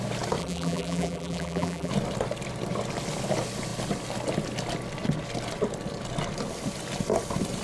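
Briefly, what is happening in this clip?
Two-row malted barley poured steadily from a plastic bucket into a cooler mash tun of hot water and stirred in with a spoon: an even rushing hiss of grain with small scattered clicks and knocks. A low steady hum runs underneath.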